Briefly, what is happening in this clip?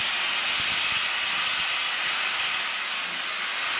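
BR Standard Class 7 Pacific steam locomotive 70000 Britannia with its cylinder drain cocks open, blowing out a loud, steady hiss of steam as it starts to move off.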